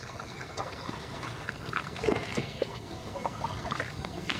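Paddles stroking through canal water as a small boat is paddled along, with water trickling and a few sharper splashes about two seconds in and near the end.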